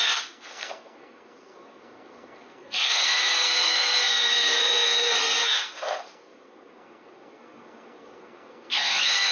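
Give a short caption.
Cordless drill boring pilot holes into 2x6 wood.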